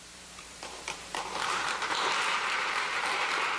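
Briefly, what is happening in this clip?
Audience applauding.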